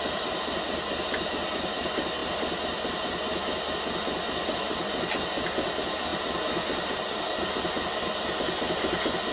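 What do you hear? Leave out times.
Small gas soldering torch hissing steadily while it melts solder for soldering a loop onto a cross.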